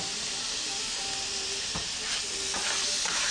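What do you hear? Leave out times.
Cube steak and garlic sizzling on a hot steel flat-top griddle, with a steady hiss. A metal spatula scrapes and clicks against the griddle surface as the food is turned.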